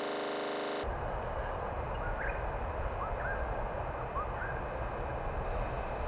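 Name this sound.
outdoor ambience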